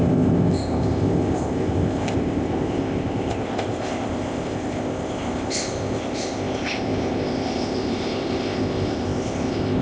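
Steady low rumble of restaurant room noise, with a few faint clinks.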